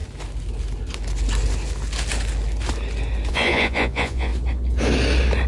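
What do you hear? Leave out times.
A person's breathing while walking through forest undergrowth.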